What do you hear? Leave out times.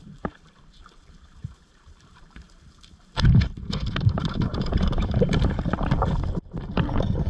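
Underwater sound on a diving camera: scattered sharp clicks and snaps.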